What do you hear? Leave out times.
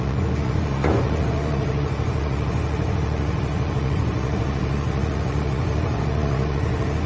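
Steady drone of hydraulic machinery running, the power unit of a scrap grab crane lifting a car shell into a car-body baler, with a few constant hum tones.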